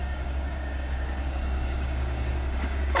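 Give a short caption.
Hitachi EX100WD wheeled excavator's diesel engine running steadily as the machine digs soil and swings to dump it into a trolley.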